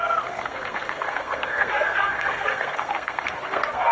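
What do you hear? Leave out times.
Several voices calling out at once across an outdoor rugby field during open play, overlapping one another.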